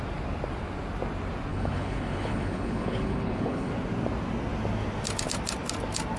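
City street ambience with a steady low traffic rumble. A little over five seconds in, a quick run of about a dozen sharp clicks lasts about a second and a half, with a faint steady high tone starting under it.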